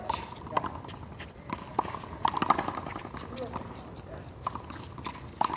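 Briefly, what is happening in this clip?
One-wall handball in play: the ball smacking the concrete wall and court surface at irregular intervals.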